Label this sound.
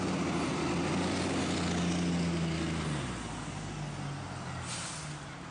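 fire truck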